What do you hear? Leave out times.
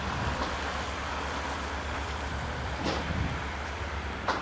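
CFR Class 65 diesel-electric locomotive running along the station track, its diesel engine giving a steady drone over the rumble of the train.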